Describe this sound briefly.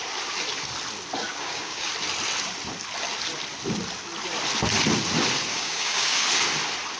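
Swimmers in life jackets kicking and splashing through pool water.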